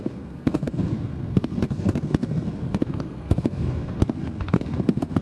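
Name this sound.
fireworks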